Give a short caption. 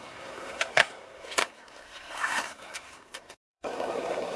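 Skateboard on a hard court surface: urethane wheels rolling, with sharp clacks as the board is popped into tre flips and landed. The sound comes in several short pieces that cut off suddenly.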